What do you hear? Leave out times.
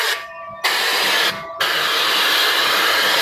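Pneumatic air vacuum blow gun hissing with compressed air as its nozzle draws up plastic shavings. The trigger is pulsed in about five short blasts.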